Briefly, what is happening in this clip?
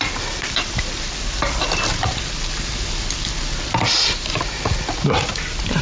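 Cutlery and dishes at a meal: a scatter of separate clinks and scrapes of spoons and forks against plates and a pan, a few of them sharp and ringing.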